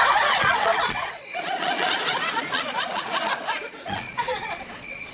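Studio audience laughing, loudest at the start and dying down over the next couple of seconds into scattered quieter laughter.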